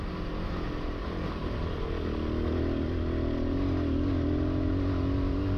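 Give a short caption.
Victory MRX Arizona 200 motorcycle's single-cylinder engine running under load over a rough dirt track. Its pitch rises and falls with the throttle, and it dips and picks up again several times.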